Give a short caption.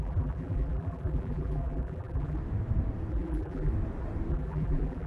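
Steady low road and tyre rumble of a car driving at a constant speed.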